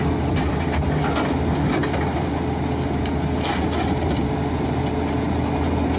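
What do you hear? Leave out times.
Excavator's diesel engine running steadily, with scattered knocks and clanks of the machine at work.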